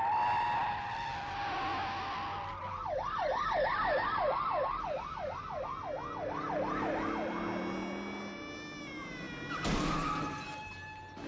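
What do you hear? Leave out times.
Police car sirens wailing, their pitch sweeping down and back up, over squealing tyres and running car engines.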